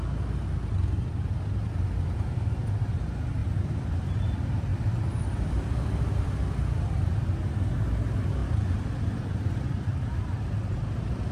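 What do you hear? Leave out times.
Steady traffic noise heard from a motor scooter riding slowly through congested traffic: small scooter engines running and road noise around, heaviest in the low end, with no sudden events.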